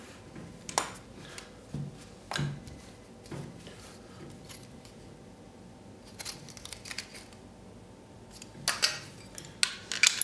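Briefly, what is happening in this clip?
Small metal hand tools and parts clinking as they are picked up and handled, in short scattered clicks.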